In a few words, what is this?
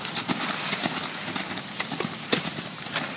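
horse hooves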